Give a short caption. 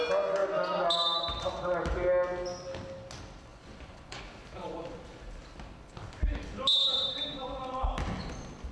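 A basketball bouncing and being dribbled on a hardwood court during play, with players' voices calling out over it.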